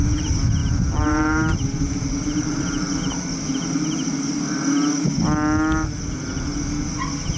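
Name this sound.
frog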